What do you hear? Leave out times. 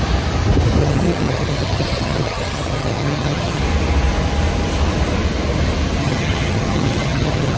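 Steady low rumble of airport noise.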